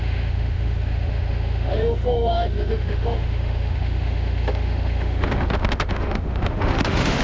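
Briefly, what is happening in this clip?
Piston engine of a single-engine high-wing jump plane idling with a steady low drone.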